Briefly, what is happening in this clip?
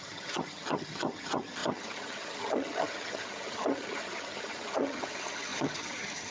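Cleaver chopping vegetables on a wooden cutting board. First come a dozen separate knocks as carrot is cut.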